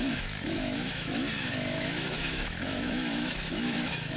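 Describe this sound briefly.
Husaberg enduro motorcycle engine revving up and down under throttle as the bike climbs a rocky trail, with knocks and clatter from the chassis over the rocks.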